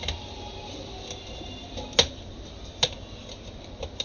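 Sharp plastic clicks and snaps as the clipped-together plastic case of an HP laptop is pried apart by hand: about six separate clicks, the loudest about halfway through.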